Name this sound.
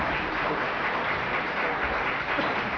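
audience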